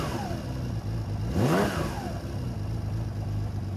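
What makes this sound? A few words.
motorcycle engine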